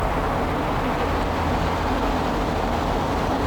Berlin: Vermessungspunkt Friedelstraße / Maybachufer - Klangvermessung Kreuzkölln ::: 18.09.2010 ::: 02:14